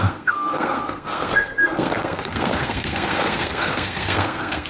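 Dry leaf litter and brush crackling and rustling underfoot as the hunter pushes through undergrowth. Near the start come two short whistle tones: one that drops in pitch and holds for under a second, then a shorter, higher one.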